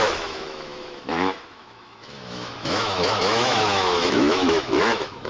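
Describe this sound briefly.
Dirt bike engines revving hard.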